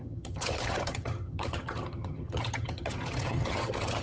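Plastic packaging crinkling, with many irregular small clicks, as a wax melt sample is handled and unwrapped. The handling starts about half a second in.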